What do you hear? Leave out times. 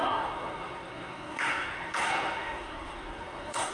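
Five sharp metallic knocks, irregularly spaced, each ringing out briefly: metal striking metal at a lathe's four-jaw chuck and workpiece, as the work is set up.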